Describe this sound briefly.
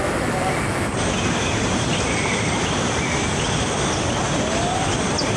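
Garden ambience: a faint, steady hiss of background noise with several short bird chirps scattered through it.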